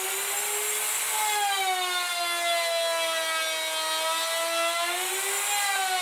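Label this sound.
router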